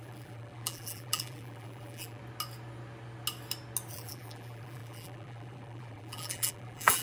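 Metal spoon scraping and clinking against a ceramic bowl as the bowl of cashew paste is emptied into a frying pan: a scattered series of light clinks, with a sharper knock near the end. A steady low hum runs underneath.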